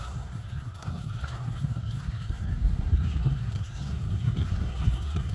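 Wind rumbling on the microphone over a steady fizzing wash of lake water lapping at the shore.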